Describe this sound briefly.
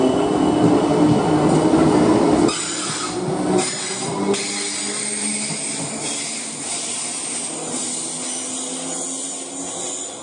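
South Western Railway Class 455/456 electric multiple unit accelerating out of the platform.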